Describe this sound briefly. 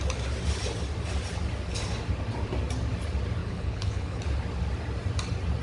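A person wolfing down jjajangmyeon noodles: scattered short slurps and clicks of chopsticks against the bowl, over a steady low rumble.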